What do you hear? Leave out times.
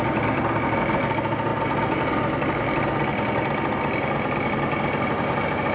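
Moped scooter's small engine idling steadily, with no change in speed.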